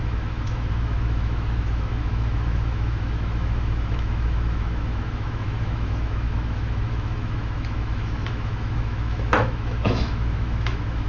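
Steady low hum of background noise, with two short sharp clicks a little past nine seconds in, the first the louder, and a fainter one about a second later.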